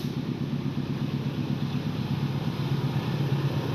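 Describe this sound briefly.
A CC206 diesel-electric locomotive's engine working at full throttle as it pulls away with a container freight train, a steady deep engine note growing louder as the locomotive approaches and passes close by.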